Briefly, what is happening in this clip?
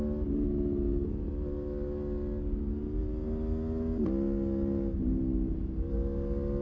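2019 Aprilia Tuono V4 1100 Factory's V4 engine on its stock exhaust, ridden hard with wind rushing past. The revs climb and drop abruptly at several quick gear changes, which the bike's quickshifter makes.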